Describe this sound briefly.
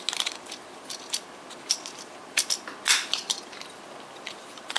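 Hard plastic parts of a small snap-together toy train being handled and fitted together: scattered sharp clicks and light scrapes.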